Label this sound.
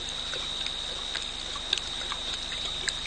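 lion drinking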